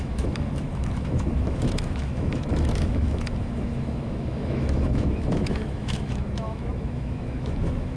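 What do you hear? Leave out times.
Cabin noise of a coach bus on the move: a steady engine drone and low road rumble, with frequent short knocks and rattles.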